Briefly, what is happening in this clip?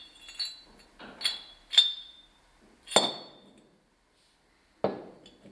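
Small steel parts of a Bilstein car jack clinking as a pin is fitted through the headpiece on the threaded spindle: a series of sharp metallic clinks with a brief ring.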